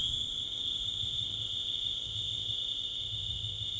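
Crickets trilling in one steady, unbroken high-pitched drone, with a fainter chirp repeating about every half second beneath it.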